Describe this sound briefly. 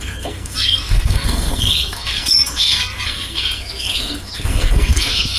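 Cage finches flying between perches.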